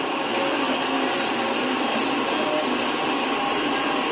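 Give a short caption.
DN10x700 delta 3D printer running a print: a steady whirring with the wavering whine of its stepper motors as the effector moves, and an occasional faint click.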